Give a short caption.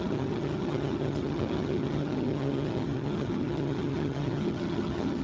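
Cabin of a DHC-8 Q400 turboprop taxiing: its Pratt & Whitney PW150A engines and six-bladed propellers give a steady drone made of several low, steady tones.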